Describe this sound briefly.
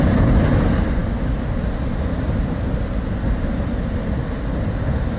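Río Bonito waterfall and the whitewater below it, rushing as a steady, loud noise of falling water.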